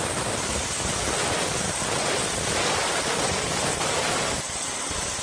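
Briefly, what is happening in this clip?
Waterjet cutter's high-pressure jet cutting through metal plate: a loud, steady hissing rush.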